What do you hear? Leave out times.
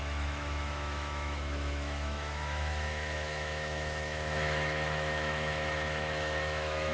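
Outboard motor of a small passenger boat running steadily under way, a constant engine drone.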